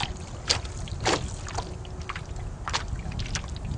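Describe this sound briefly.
Wind buffeting the microphone, with water slapping and lapping against the hull of a small sailboat in frequent short splashes.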